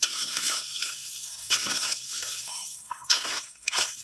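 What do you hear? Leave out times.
Metal-tined rake dragging through gravelly earth and lumps of charcoal, scraping and clinking, as finished charcoal is raked out from under the soil covering of an earth burn.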